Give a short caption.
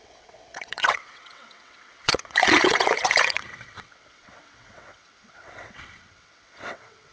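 Pool water splashing and sloshing as the camera is plunged under the surface and brought back up, with muffled underwater gurgling and short knocks in between.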